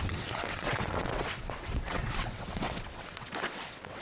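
Irregular crunching steps and scuffs on snow-covered lake ice, growing fainter toward the end.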